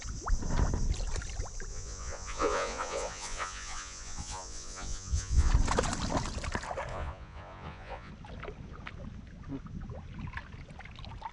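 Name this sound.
water splashing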